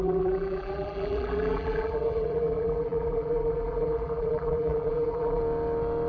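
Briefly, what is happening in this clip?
Ferrari 812 GTS's naturally aspirated V12 running under way, heard from the driver's seat.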